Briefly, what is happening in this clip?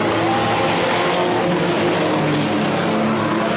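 Several banger-racing cars' engines revving hard as the pack races past close by, engine notes rising and falling over a dense wash of tyre and track noise.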